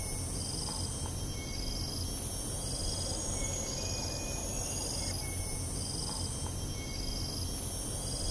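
Tropical rainforest insect chorus: a high buzzing whine that swells and falls about every two seconds, with a short high note repeating about once a second over a low steady hiss.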